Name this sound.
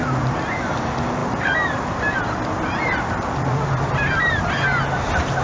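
goose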